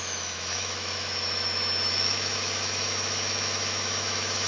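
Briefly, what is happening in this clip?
Cummins diesel engine on a test run.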